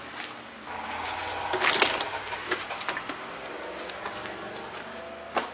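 A door being opened and walked through: a cluster of clicks from the door and latch about one and a half seconds in and a single knock near the end, over a faint steady hum.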